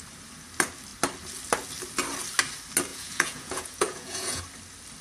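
Steel spoon stirring chopped onions frying in oil in a metal pot, knocking and scraping against the pan about ten times from about half a second in, over a soft sizzle.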